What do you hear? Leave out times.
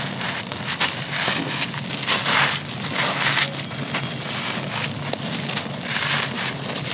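Bare hands digging into and squeezing a pile of dry crumbled grey concrete, grit and dust. The result is continuous, irregular crunching, mixed with the hiss of grit pouring through the fingers.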